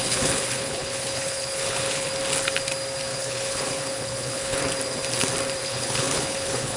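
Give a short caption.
Bissell AeroSwift vacuum cleaner running steadily, with bursts of crackling and crunching as it sucks up crunchy debris.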